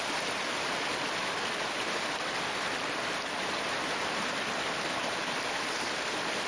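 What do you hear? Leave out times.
Small mountain stream tumbling over rocks in little cascades.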